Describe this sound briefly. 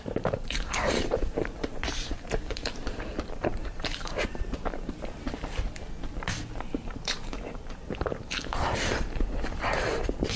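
Close-miked wet chewing and mouth sounds of a person eating soft cream-layered cake, a dense run of small clicks and smacks.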